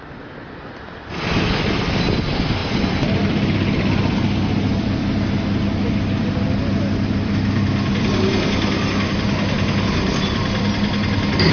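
Lamborghini Huracán's V10 engine idling steadily, a deep even engine sound that starts suddenly about a second in over street traffic.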